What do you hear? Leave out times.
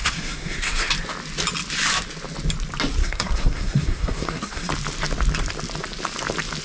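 Pork boiling in an aluminium pot over a wood fire, the water bubbling steadily, with scattered clinks and scrapes of a metal ladle against the pot as pieces are lifted out.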